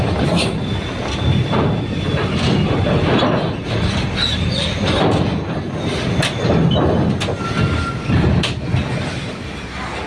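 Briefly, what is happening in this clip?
Loaded diesel trucks rolling off a ferry's bow ramp onto the steel linkspan, the steel plates clanking and banging repeatedly under the wheels over the trucks' engine rumble.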